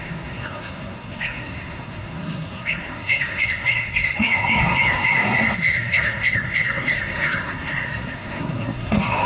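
Birds chirping: many short, quick downward chirps, sparse at first and busier from about three seconds in. A longer call with a wavering tone comes in twice, about midway and near the end.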